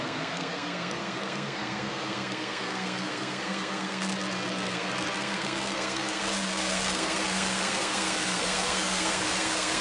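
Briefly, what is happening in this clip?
A competition pulling vehicle's engine at full throttle, dragging the weight-transfer sled down the track.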